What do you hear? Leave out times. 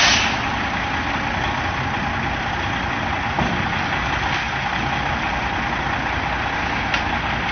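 Distant dump truck's diesel engine running steadily.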